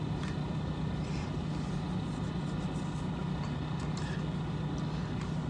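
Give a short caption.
Steady low hum of a running vehicle, heard from inside the cab, with faint scattered clicks and rustles from signing hands and clothing.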